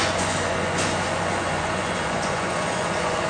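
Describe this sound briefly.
Chamber vacuum skin-packing machine running its packing cycle.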